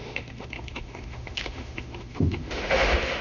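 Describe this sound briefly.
Close-up chewing and crunching of loaded fries eaten off a fork, with scattered small clicks and crunches.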